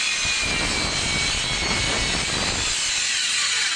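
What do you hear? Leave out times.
Corded circular saw cutting through plywood sheets in three long runs, its motor whine wavering with the load. It stops briefly between runs, and after the last cut the motor winds down in a falling whine.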